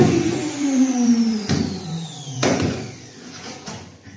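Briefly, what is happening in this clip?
Compact trim router motor running at a steady high pitch.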